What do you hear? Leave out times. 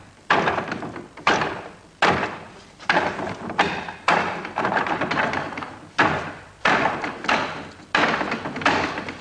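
Hands and forearms striking the wooden arms and trunk of a Wing Chun wooden dummy (mook yan jong).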